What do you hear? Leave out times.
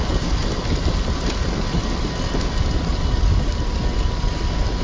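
Wind buffeting a GoPro microphone: a steady, gusty low rumble, with a faint steady high whine underneath.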